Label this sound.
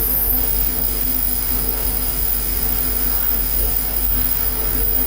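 mains hum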